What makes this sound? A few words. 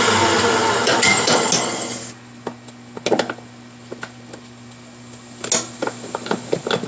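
lathe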